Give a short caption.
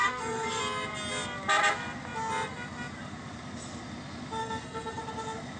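Vehicle horns honking in a slow-moving convoy over a steady low engine and road rumble.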